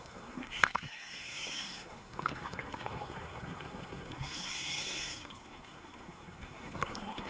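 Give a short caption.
Scuba diver breathing through a regulator underwater.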